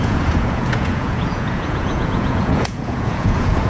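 A golf iron strikes the ball once with a sharp click about three seconds in. Faint bird chirps can be heard earlier.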